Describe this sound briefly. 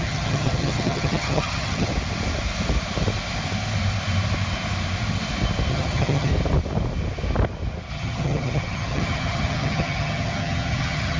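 Jet engines of a British Airways Boeing 747 (four Rolls-Royce RB211 turbofans) running at taxi thrust: a steady loud rumble with a high turbine whine on top.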